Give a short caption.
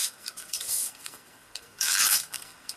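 Paper and cardstock being handled: pieces of patterned paper sliding and rustling against the card box and the work mat.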